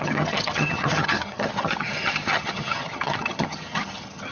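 Plastic radiator fan shroud and fan being worked out of the engine bay: a quick run of knocks, scrapes and plastic clatter, thinning out after about two seconds.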